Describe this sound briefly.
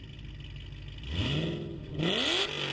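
2011 Cadillac CTS-V's supercharged V8, fitted with headers and with its exhaust cutouts open, fires up with a flare and settles to a steady loud idle.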